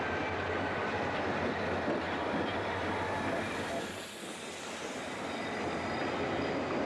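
Rio Grande diesel-electric locomotives passing close by, engines working hard, a loud dense rumble with thin steady high squealing tones over it. The low rumble eases a little about four seconds in.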